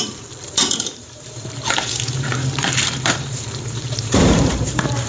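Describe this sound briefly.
Sliced onions and ginger-garlic paste sizzling softly in oil in an aluminium pressure cooker.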